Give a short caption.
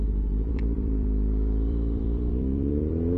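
Motorcycle engine running at low, steady revs.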